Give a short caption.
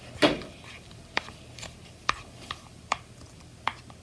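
Shaving foam and white glue being stirred in a bowl.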